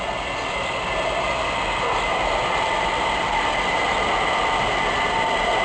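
Train approaching along the track, its running noise growing steadily louder as it nears.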